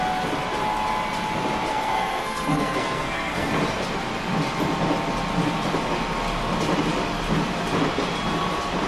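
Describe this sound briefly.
JR East 719 series electric multiple unit heard from on board while running.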